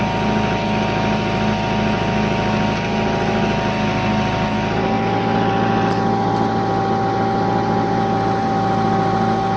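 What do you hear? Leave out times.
Motor of a crane hoisting a miniature steam locomotive, running steadily with a whine over a low hum.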